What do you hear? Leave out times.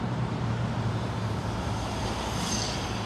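Steady traffic on a multi-lane expressway heard from an overpass above: tyre and engine noise.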